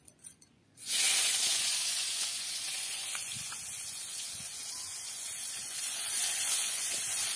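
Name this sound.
frying food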